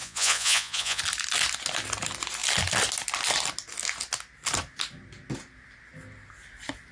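Foil booster-pack wrapper being torn open and crinkled in the hands, a dense crackle for about four seconds. After that come a few faint rustles and ticks as the cards are slid out of the pack.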